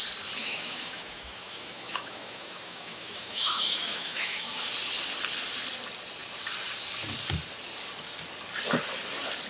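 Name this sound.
water tap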